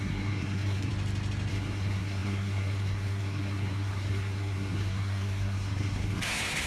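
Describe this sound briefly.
Crushing and screening plant machinery running with a strong, steady hum.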